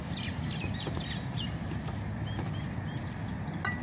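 Small birds chirping in a run of short quick notes over a steady low background rumble; near the end a plastic spoon clicks once, sharply, against the bowl.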